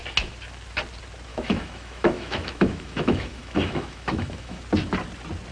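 Footsteps and knocks on wooden boards, about two a second, with two sharp knocks right at the start.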